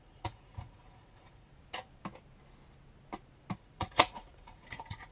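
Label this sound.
camera handling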